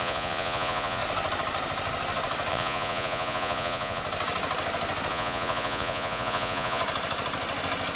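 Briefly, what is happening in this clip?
Small single-cylinder engine of a walk-behind rice and wheat reaper-binder running steadily under load while the machine cuts standing rice, with a fast, even knocking beat.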